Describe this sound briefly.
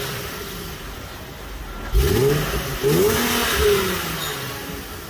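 Infiniti G37's 3.7-litre V6 revved again and again through its muffler-deleted exhaust: short blips that rise and fall in pitch, some in quick pairs, with the engine idling steadily between them.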